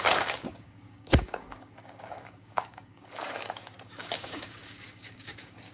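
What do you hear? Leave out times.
Children's paper activity books and plastic craft supplies being sorted by hand: pages and covers rustle and slide, with scattered knocks and clicks as books, markers and pots are set down.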